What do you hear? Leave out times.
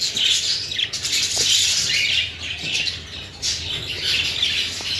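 Budgerigars chirping and chattering without a break, many high calls overlapping.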